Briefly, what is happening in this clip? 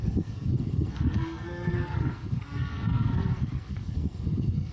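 Cows mooing: a long moo, a short one right after it.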